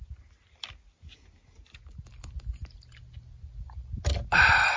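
A man drinking gulps of water from a plastic bottle, with small clicks and mouth sounds, then a short breathy exhale about four and a half seconds in.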